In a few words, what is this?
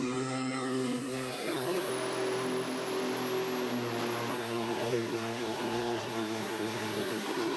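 tractor engine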